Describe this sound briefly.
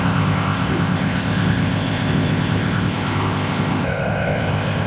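Kubota BX2370 compact tractor's three-cylinder diesel engine running steadily while working its front loader on gravel. The engine note shifts up and down a few times.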